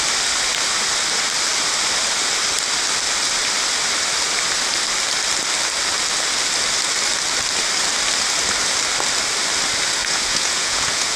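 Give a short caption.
Moderate rain falling steadily through a leafy forest canopy: an even hiss with a few sharp ticks of single drops scattered through it.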